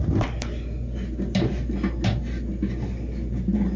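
A few scattered sharp clicks and knocks from handling a screwdriver and metal parts while dismantling a microwave, over a low steady hum that starts about half a second in.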